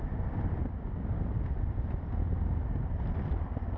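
Wind buffeting the microphone of a helmet-mounted camera on a moving motorcycle, a loud rough rumble with the bike's road and engine noise mixed in.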